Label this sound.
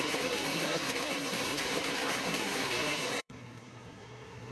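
machine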